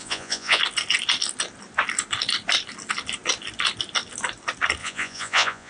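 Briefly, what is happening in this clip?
Close-miked eating sounds: wet chewing, smacking and small clicks of the mouth as a steamed dumpling is bitten and chewed, in an irregular run of short sounds.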